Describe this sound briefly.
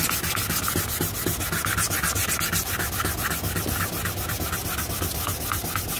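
Sandpaper sanding a plastic headlight lens in quick, steady strokes, stripping off a soft old clear coat.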